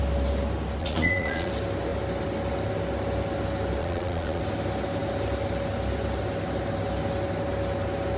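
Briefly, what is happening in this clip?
Cabin sound of a Tenryu Hamanako Railway diesel railcar under way.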